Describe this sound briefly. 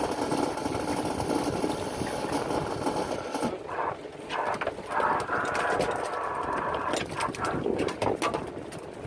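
People talking over the steady running of a fishing boat's engine, with scattered knocks and clicks from work on deck.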